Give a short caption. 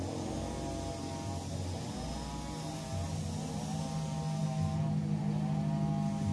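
A small engine running.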